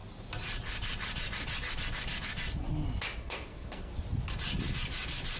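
Sanding block rubbed by hand in quick, even back-and-forth strokes over cured Bondo body filler on a cast-iron lathe gearbox housing, knocking the filler down smooth for paint.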